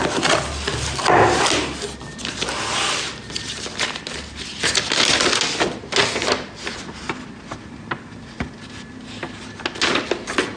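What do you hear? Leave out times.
Irregular crinkling and rustling handling noises, broken by scattered sharp clicks and light knocks.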